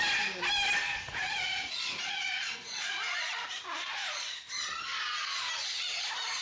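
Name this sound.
rooster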